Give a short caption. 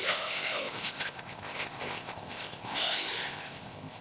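Tent door zipper being pulled in three long strokes, with the nylon fabric rustling and small clicks between the pulls.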